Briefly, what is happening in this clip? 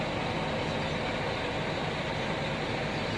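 Steady running noise of a parked coach bus idling, heard from inside the driver's cab.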